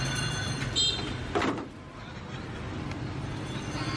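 A motor vehicle engine running with a low, steady hum. About one and a half seconds in there is a brief whoosh falling quickly in pitch.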